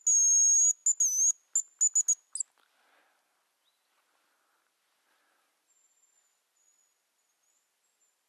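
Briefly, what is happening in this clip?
Hazel grouse decoy whistle blown close by, sounding the hazel grouse call: two long, very high thin whistles.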